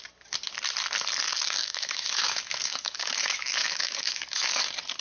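Wrapper of a 2001 Fleer Platinum baseball card pack crinkling and crackling as it is torn open by hand, a dense run of small crackles that swells twice.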